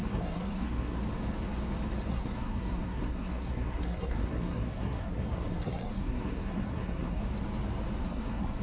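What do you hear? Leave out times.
Semi truck cab at highway speed: a steady low rumble of engine and road noise with no change throughout.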